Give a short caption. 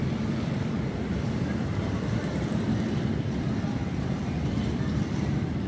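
Many motorcycle engines running together in a crowd of bikes, a dense, steady low rumble.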